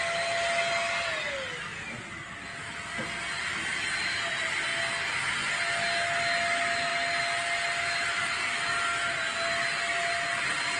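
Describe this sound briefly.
Multipro ESP-800JY electric paint spray gun running while spraying wall paint, a steady motor whine with a hiss of spray.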